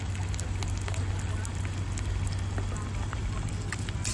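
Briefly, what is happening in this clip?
Eggs frying in a ceramic nonstick skillet, sizzling steadily with scattered crackles and pops.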